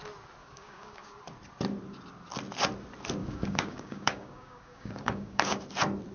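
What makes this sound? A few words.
cabinet door handle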